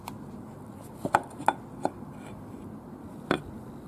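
A scattering of sharp clicks and knocks from a motorcycle's metal front sprocket cover being pulled off the engine case and handled. The loudest come in a quick run in the middle, with one more near the end.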